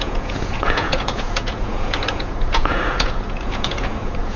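Typing on a computer keyboard: an irregular run of quick key clicks.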